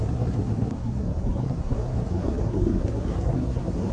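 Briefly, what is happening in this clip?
Loud, steady wind buffeting on a GoPro mounted outside on the rear of a McLaren 650S at speed on a track, a rushing roar that mostly covers the engine.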